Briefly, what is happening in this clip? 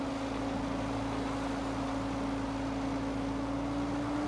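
Caterpillar hydraulic excavator's diesel engine running steadily under working load as it digs and swings, its hum shifting slightly in pitch a few times.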